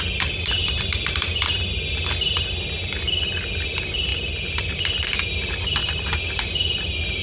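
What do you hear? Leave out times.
Plastic and metal parts of a Voltes V combining robot toy clicking and clacking as they are handled and fitted together.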